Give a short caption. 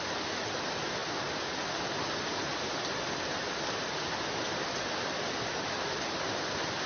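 Heavy rain falling steadily, an even dense hiss with no thunder.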